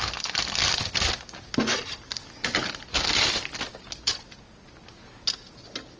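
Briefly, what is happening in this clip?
Plastic parts bag crinkling and rustling as the kit's plastic sprues are handled.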